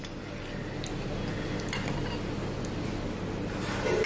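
A few faint clinks of a steel spoon against a small glass bowl as ground black pepper is spooned out, over a steady low background hum.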